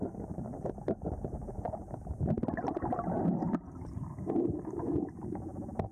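Muffled underwater noise of a river bed: a steady low rush peppered with many small clicks and knocks, as from gravel and silt being disturbed.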